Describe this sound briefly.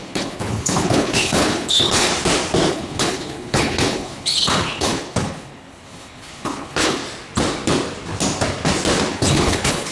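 Boxing gloves striking focus mitts in quick, irregular smacks, several pairs working at once.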